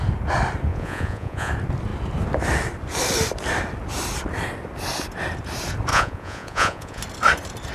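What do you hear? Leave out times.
A rock climber breathing hard with effort on a hard pitch: a run of short, forceful breaths and gasps in quick succession.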